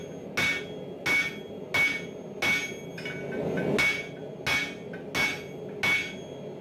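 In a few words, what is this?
hammer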